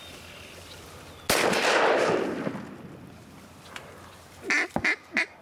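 A single shotgun blast about one and a half seconds in, its report rolling away over about a second. Near the end comes a quick run of about four short duck quacks.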